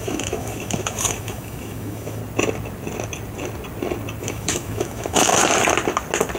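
Mostly quiet, with faint scattered clicks; about five and a half seconds in, the plastic snack bag of popcorn crinkles briefly as it is handled.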